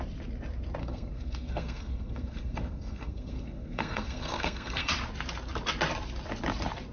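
Hands handling incense sticks and small objects: scattered light clicks, taps and rustles, busier from about halfway through, with one sharper click just after that.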